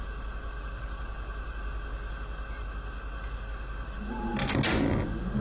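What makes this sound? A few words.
window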